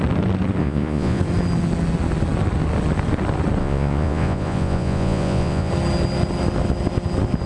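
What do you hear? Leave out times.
DJI Phantom 1 quadcopter's motors and propellers running in flight, heard from the camera on board.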